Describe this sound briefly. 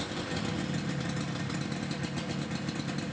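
Yamaha R1Z 250's two-stroke parallel-twin engine running just after a top-end rebuild of its seized engine, its throttle blipped up and down again and again.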